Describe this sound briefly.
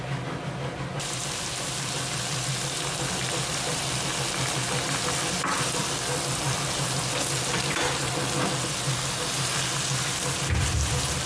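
Aged kimchi sizzling as it is stir-fried in oil in a nonstick wok, a steady hiss with a few sharp knocks as the spatula is pushed against the pan.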